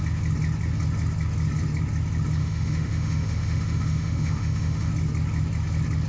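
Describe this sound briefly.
A 1968 Dodge Coronet wagon's 440 V8 idling steadily, heard at the exhaust while it warms up after its first cold start of the year.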